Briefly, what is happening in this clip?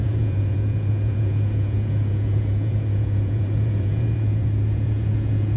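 Cabin noise at the back of a McDonnell Douglas MD-88 taxiing on its left aft-mounted engine alone: a steady low drone with a few faint high whines above it.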